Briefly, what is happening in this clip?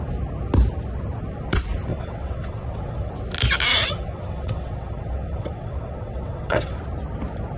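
Dry birch branches being chopped and broken up for firewood.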